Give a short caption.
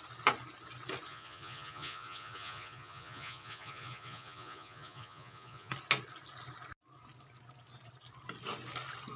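Spatula knocking and scraping against a wok while chicken adobo simmers in its sauce, with a few sharp clinks standing out.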